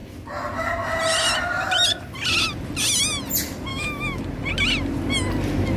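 Baby otter squeaking while it feeds from a milk bottle: one longer call about half a second in, then a run of short, high chirps that rise and fall in pitch.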